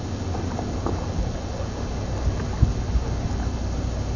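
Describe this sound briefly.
Steady low hum and hiss of an old camcorder recording, with a few faint short sounds scattered through.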